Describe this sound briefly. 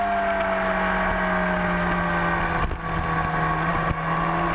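Motorcycle engine running hard at track speed.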